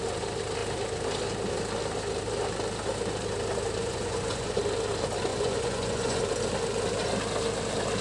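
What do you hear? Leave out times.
Indo Farm tractor's diesel engine running steadily under load while its rear-mounted rotary tiller churns dry soil.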